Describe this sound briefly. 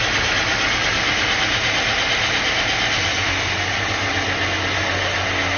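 Band sawmill running and sawing a large teak log, a steady machine noise.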